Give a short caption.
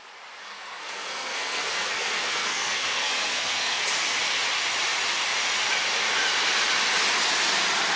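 Passenger train of Corail coaches hauled by a BB 7200R electric locomotive approaching and passing, its rolling noise building steadily.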